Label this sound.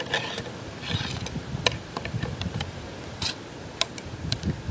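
rustling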